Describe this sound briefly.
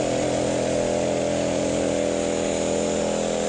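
Excavator-mounted rock drill rig drilling a hole in the ground, running loud and steady throughout, with air blowing dust out of the hole.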